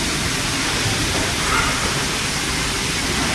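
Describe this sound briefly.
Steady hiss of factory-floor machinery noise in a robotic car-body assembly line.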